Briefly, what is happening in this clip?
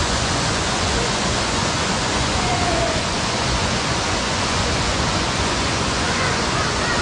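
Steady rush of a waterfall, an even, unbroken roar of falling water.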